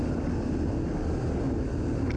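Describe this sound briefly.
Yamaha 150 SHO four-stroke outboard on a Skeeter ZX150 bass boat running steadily at speed on plane, with the rush of wind and water.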